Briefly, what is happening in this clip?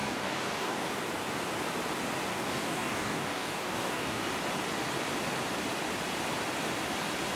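Waterfall cascading over rocks in a narrow stone-walled channel: steady, even rushing of falling water.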